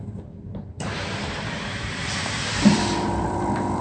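Floor steam cleaner releasing steam: a steady hiss starts suddenly about a second in. A buzzing hum joins it near the end.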